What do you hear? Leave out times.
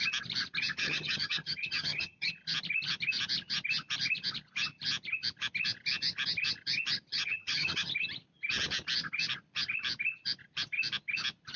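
Bird-lure (pikat) recording of bulbuls calling.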